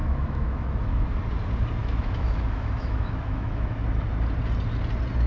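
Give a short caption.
Steady low outdoor rumble, with scattered sharp clicks and knocks of tools and tile work.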